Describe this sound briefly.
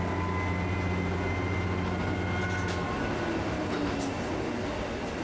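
Diesel railcar heard from the driver's cab, its engine working hard with a rising drive whine as the train accelerates.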